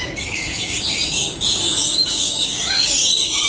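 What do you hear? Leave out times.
A dense chorus of many aviary birds chirping and squawking over one another, high-pitched and continuous.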